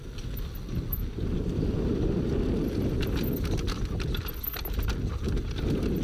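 Scott Gambler downhill mountain bike clattering at speed over wooden boardwalk slats and rough rooty dirt. The tyres rumble steadily, with a run of sharp knocks and rattles from the frame, chain and suspension about halfway through.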